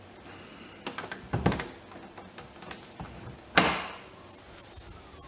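A VW Golf Mk4's hood being unlatched and lifted: a few light knocks and a thud, then a louder clunk about two-thirds of the way through.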